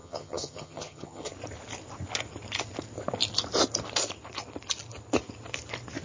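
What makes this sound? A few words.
chewing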